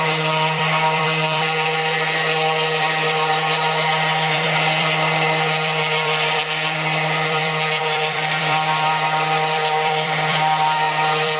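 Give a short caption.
DeWalt random-orbit palm sander running steadily on a painted wooden box: a motor hum with the rush of the pad on the paint, sanding an oil-paint base coat flat.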